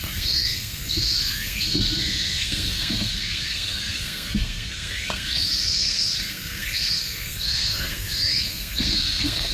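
A high-pitched animal call repeating in a phrase: a long note, a few short notes, then a longer drawn-out note, with the phrase starting again about six seconds later. Steady low background noise runs underneath.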